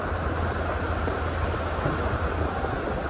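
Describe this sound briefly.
Steady rumble and hiss of a vehicle driving along a paved road: tyre and engine noise.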